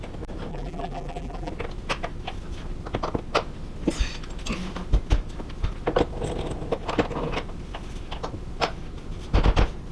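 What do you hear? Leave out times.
Scattered clicks and light knocks of clamps being handled and fitted on a wooden cabinet face frame.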